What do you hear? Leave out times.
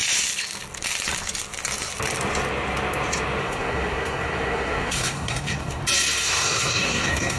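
Home cooking sounds: a small saucepan of sauce boiling on an induction cooktop over a low hum. Later, metal cookware clinking and rattling in quick clicks.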